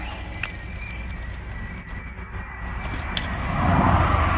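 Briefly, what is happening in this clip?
Spade being pushed and levered into hard, compacted soil, with scraping and a few sharp clicks of the blade.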